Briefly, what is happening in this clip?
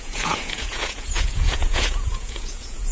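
Scattered light knocks and rustles as a person climbs into a rope-slung wooden swing chair, over a low rumble.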